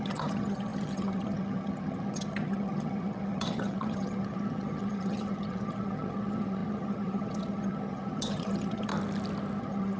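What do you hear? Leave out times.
Wet sauced macaroni being spooned from a stainless steel pot into a glass baking dish with a plastic spoon: scattered soft clicks and taps of the spoon on the pot rim and glass.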